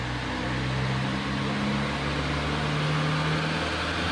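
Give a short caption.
Tuned TDI diesel engine held at high revs, running rich enough to pour out black smoke.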